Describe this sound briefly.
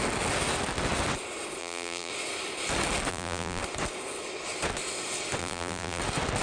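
Multiplaz steam-plasma torch arc crackling as it welds a steel exhaust pipe, dropping back and picking up again several times. At this low setting the arc tends to stall, which the welder points out.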